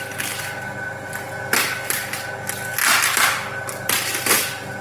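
Screw jack lifting system running with a steady hum, under irregular sharp clicks and knocks, the loudest a little past two and a half seconds in.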